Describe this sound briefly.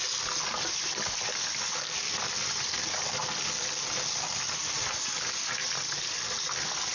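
Cold tap water running into a sink while a hand stirs a pile of small plastic Littlest Pet Shop figures, a steady hiss with scattered light clicks of plastic knocking together.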